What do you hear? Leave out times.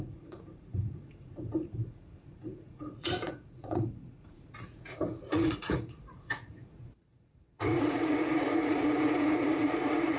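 Scattered clicks and knocks of a spatula and whisk against a stainless steel mixing bowl.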